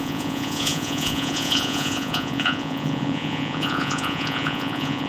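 Hot sugar syrup poured through a wire-mesh strainer into a steel bowl: a faint steady trickle of liquid with a few small drips and ticks.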